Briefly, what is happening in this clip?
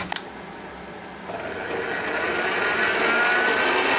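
A few taps and clicks.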